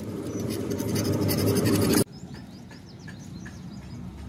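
Scraping and rubbing of a Fiat 480 tractor's differential carrier and crown wheel as they are handled and cleaned by hand inside a metal tin. About two seconds in, the sound cuts off abruptly and drops to quieter scratching with a few faint high chirps.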